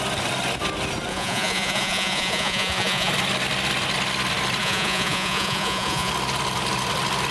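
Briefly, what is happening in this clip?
Light aircraft engine of the JA5 Walrus experimental canard running steadily at a constant speed, with a steady whine over the low engine note.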